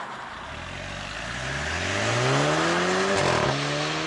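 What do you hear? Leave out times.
Mercedes-Benz CLA 250's turbocharged four-cylinder engine accelerating hard.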